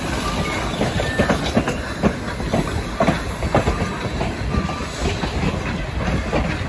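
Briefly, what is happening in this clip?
Passenger-train cars rolling over jointed track, heard from aboard the train: a steady rumble with frequent irregular clicks of the wheels over the rails.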